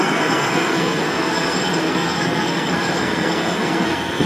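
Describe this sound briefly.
Coles rail crane's diesel engine running as the crane travels along the track, with its wheels knocking over the rails. The sound fades steadily as the crane moves away.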